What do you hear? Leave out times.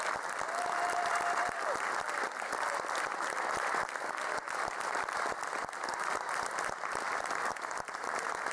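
Audience applauding: dense, steady clapping from a large crowd, without a break.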